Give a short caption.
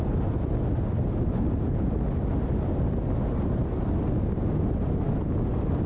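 Steady road and wind noise from a car travelling at speed: an even, low rumble that does not change.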